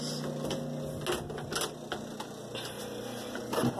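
Handling noise of a phone being carried and moved: scattered clicks, knocks and rubbing, with a sharper knock near the end, over a steady low hum.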